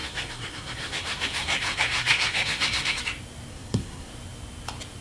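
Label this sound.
paper rubbing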